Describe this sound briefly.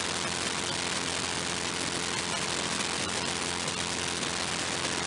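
Ground-effect craft's engine running steadily in flight, with an even hiss of rushing air over it.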